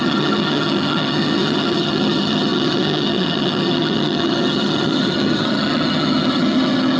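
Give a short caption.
Gas torch burner firing steadily into a homemade bucket furnace, heating aluminium toward melting.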